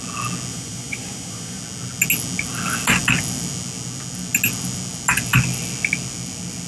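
Computer mouse clicking: about ten short, sharp clicks, several in quick pairs, over a faint steady hum.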